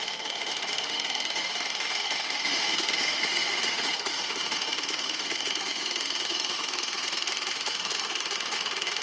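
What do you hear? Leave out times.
The air-cooled single-cylinder two-stroke engine of a 1975 Bultaco Sherpa T 350, running steadily just after a cold start.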